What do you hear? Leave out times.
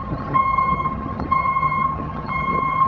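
Detroit 8.2L V8 diesel of a GMC Topkick bucket truck running as the truck is driven.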